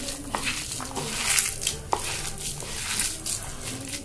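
A hand squishing and kneading a damp mixture of grated potato, chopped onion, spices and gram flour in a bowl: irregular soft squelching and rustling, with a few short ticks.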